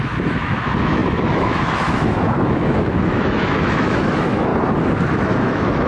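Airbus A320neo's twin turbofan engines running steadily as the airliner flies low over the runway just before touchdown, with wind buffeting the microphone.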